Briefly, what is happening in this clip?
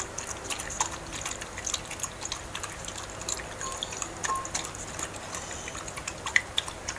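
A dog eating from a bowl of broth: quiet wet chewing and lapping, with scattered small clicks as it works at the food.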